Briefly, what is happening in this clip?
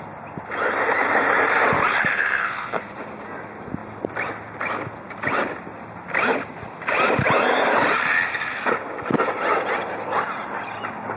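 Radio-controlled car driving on loose dirt: several surges of motor and tyres scrabbling as it accelerates.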